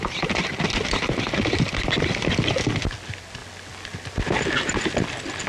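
Horses' hooves galloping on a dirt trail: a dense run of hoofbeats for about three seconds, then a lull and a second, sparser run of hoofbeats as the horses slow and stop.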